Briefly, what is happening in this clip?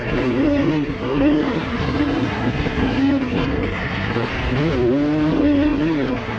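Honda CR250R two-stroke single-cylinder motocross engine revving up and down under load in sand, its pitch rising and falling quickly over and over, with a noisy rush of wind behind it.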